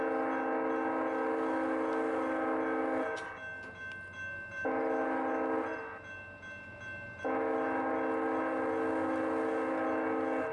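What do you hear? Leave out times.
Union Pacific diesel locomotive's air horn sounding a chord in repeated long and short blasts for a road crossing: four long blasts and two short ones.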